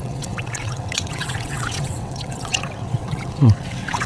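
Shallow muddy water sloshing and trickling as hands grope through it, with scattered small splashes. About three and a half seconds in there is a brief falling voice sound, like a grunt.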